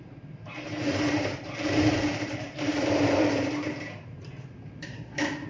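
Electric sewing machine stitching a tuck in blouse fabric, running in three short runs with a steady hum starting about half a second in, then two brief stitches near the end.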